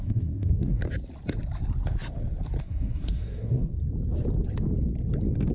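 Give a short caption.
Heavy wind rumbling on the microphone, with scattered sharp clicks over it as a hooked fish is cranked in on a baitcasting reel.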